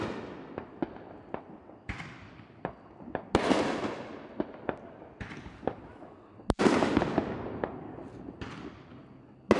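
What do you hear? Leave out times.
Aerial fireworks bursting.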